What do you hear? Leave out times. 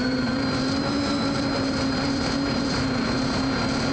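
TBS Discovery quadcopter's brushless motors and propellers buzzing loudly and steadily, heard close up from the onboard camera over a rushing of air, the pitch wavering slightly as the throttle shifts.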